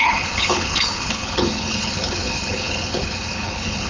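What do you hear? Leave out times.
Steady low rumble of a running engine.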